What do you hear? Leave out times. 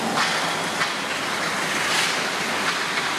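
Hot piercing mill line for seamless steel tubes running.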